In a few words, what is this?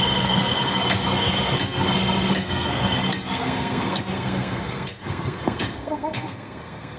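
lathe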